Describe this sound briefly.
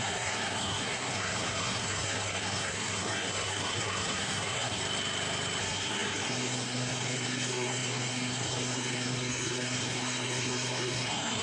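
J.P. Sauer WP151L air-cooled marine air compressor running steadily, its pistons compressing air.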